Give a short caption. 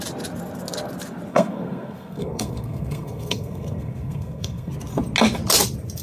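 Scattered clicks and metallic clinks of a cordless angle grinder being handled and taken apart: side handle, guard and flange parts knocking against each other and on a wooden bench.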